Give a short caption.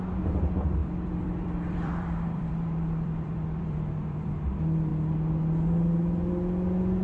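Audi S6 engine heard from inside the cabin while driving at steady cruising revs, a low even drone that shifts slightly in pitch a few times.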